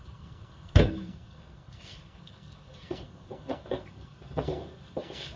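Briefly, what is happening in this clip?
Kitchen clatter of pots and utensils being handled.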